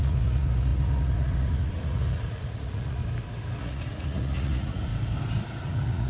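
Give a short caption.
Diesel engine of heavy earthmoving equipment running steadily.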